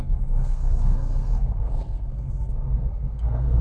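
Inside a moving car: a steady low rumble of engine and road noise.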